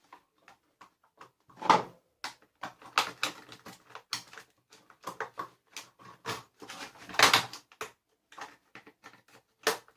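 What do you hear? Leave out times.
Irregular knocks, clicks and clattering of hard plastic as a Dyson DC41 vacuum cleaner is broken apart, with a few louder strikes among the lighter rattles.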